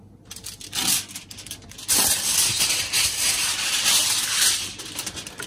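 Sheet of aluminium foil being pulled off the roll and torn off, crinkling loudly for about three seconds from one and a half seconds in.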